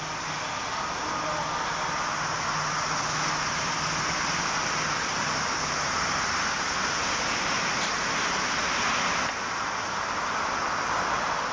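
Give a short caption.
GE90 turbofan engines of a Boeing 777 freighter at taxi power: a steady loud rush of jet noise with a high hiss on top, swelling and easing a few times.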